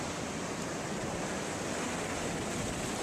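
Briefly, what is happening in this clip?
Ocean surf washing up the sand in a steady rush of breaking foam.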